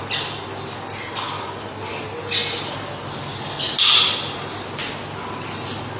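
Short high-pitched animal chirps repeating about once a second, with a sharp click about four seconds in and another a second later.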